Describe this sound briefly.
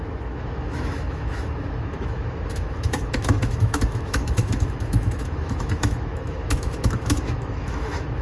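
Typing on a laptop keyboard: irregular key clicks.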